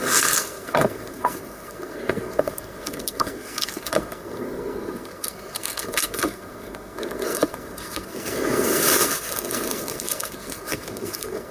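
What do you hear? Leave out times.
Someone moving among boulders with a wooden stick: scattered sharp clicks and knocks.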